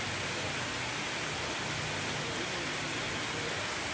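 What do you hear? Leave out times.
Heavy rain falling in a steady, dense hiss of downpour.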